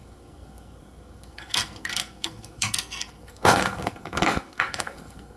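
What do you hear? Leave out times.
A wild turkey pecking at a car door, over a steady low rumble, with a few faint gliding calls.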